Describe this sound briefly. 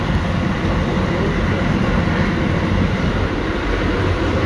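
Running sound of a Keio 8000 series electric train with Hitachi GTO-VVVF traction, heard from inside the car: steady wheel-on-rail and motor noise.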